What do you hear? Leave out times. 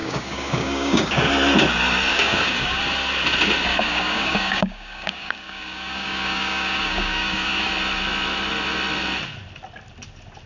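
Unlimited-class side-by-side race buggy's engine revving hard as it climbs.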